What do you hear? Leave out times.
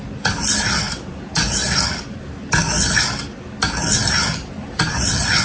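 140-grit stone on a KME guided sharpening system stroked along the steel edge of a paring knife under light pressure.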